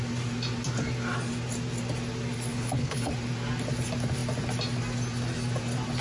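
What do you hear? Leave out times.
Wire whisk stirring thick rice-flour bibingka batter in a stainless steel bowl: a soft wet patter with occasional light clicks of the whisk against the metal. A steady low hum runs underneath.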